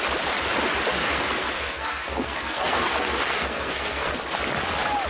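Shallow surf water splashing and sloshing as a large shark thrashes and is dragged by the tail through the wash at the water's edge.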